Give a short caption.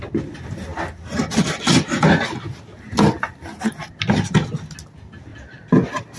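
Box cutter slicing through packing tape on a cardboard shipping box in short, irregular scraping strokes.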